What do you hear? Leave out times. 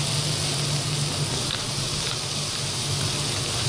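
Food sizzling steadily on a flat-top griddle while a metal spatula stirs and scrapes sliced onions.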